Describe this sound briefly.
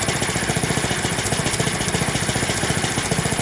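Small gasoline engine of a Frontier OS23 portable band sawmill idling steadily, not cutting.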